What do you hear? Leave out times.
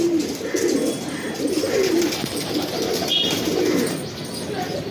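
Domestic pigeons cooing, low warbling coos one after another.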